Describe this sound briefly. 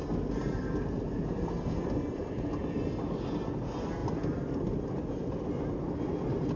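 Chain lift of the Great Coasters International wooden roller coaster Wodan hauling the train up the lift hill. It makes a loud, steady, dense mechanical rattle and clatter that does not let up.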